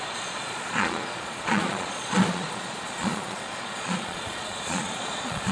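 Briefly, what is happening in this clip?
BR Standard Class 4 2-6-4 tank locomotive 80072 starting away slowly under steam.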